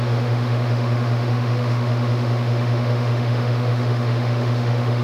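TAT 36-inch spinner ceiling fan's stamped steel motor running fast, with a loud steady hum over the rush of air from its blades. The owner calls it very hummy and takes the hum for a cyclic flux buzz. A faint short tick comes about five seconds in.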